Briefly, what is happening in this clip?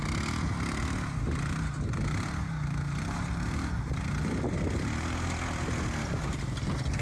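An ATV engine running under load and pulling steadily, its pitch shifting slightly. It is towing a wrecked riding lawn mower that scrapes and plows through the dirt.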